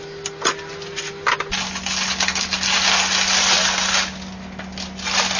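A few sharp clicks as quick-release bar clamps are let off a steel mould, then a couple of seconds of baking paper crinkling and tearing as the overnight-cured carbon-fibre bracket is taken out of it.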